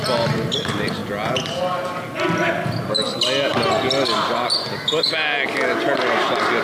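Basketball bouncing on a hardwood gym floor during live play, with scattered sharp knocks, and players' and spectators' voices calling out in the large hall.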